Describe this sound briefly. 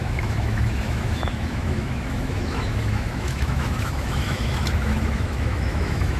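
Stream water running with a steady rush over a low, constant rumble.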